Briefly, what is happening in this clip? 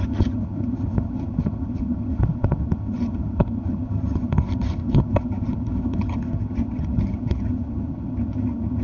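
Graphite pencil drawing on sketchbook paper.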